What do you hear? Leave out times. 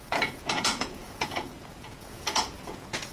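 Ratchet of a click-type torque wrench ticking in short, irregular strokes while the transmission case bolts are run down and torqued.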